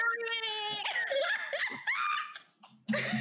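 Several people laughing and giggling, with a single spoken word among the laughs.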